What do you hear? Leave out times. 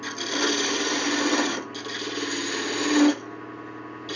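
Spindle gouge cutting into a spinning wooden pepper mill blank on a wood lathe.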